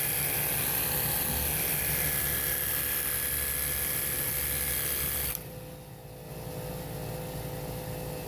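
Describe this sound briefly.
Worx Hydroshot cordless pressure washer spraying water over an engine bay: a steady motor whine under a loud hiss of spray.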